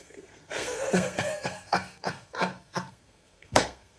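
A man laughing in a run of short bursts, about three a second. He is trying to hold the laughter back. Near the end there is a single sharp knock.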